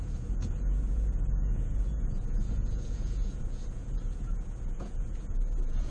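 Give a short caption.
Pickup truck driving slowly over a rough grass track, heard from inside the cab as a steady low rumble.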